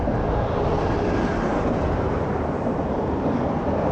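Diesel-electric locomotives hauling a passenger train as it approaches, a steady engine drone mixed with a rushing noise.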